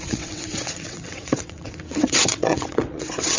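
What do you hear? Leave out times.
Bubble-wrap packaging and wiring harness cables crinkling and rustling as they are handled in a cardboard box.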